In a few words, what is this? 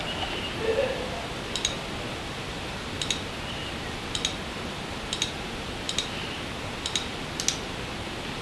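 computer mouse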